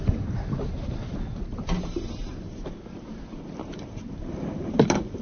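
Wind rumbling on the microphone with scattered knocks and clatter of fishing gear being handled in a small boat. The loudest knock comes about four and a half seconds in.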